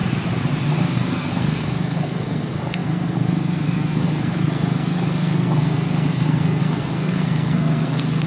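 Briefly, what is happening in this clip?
Outdoor ambience.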